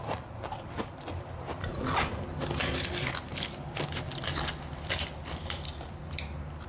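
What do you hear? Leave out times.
Close-miked biting and chewing of packed shaved ice: a run of irregular crisp crunches.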